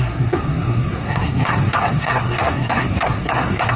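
A metal spatula striking and scraping a stainless steel pan while stirring garlic and onion in oil: a sharp clank at the start, another shortly after, then a steady run of ringing taps about three a second. A steady low hum runs underneath.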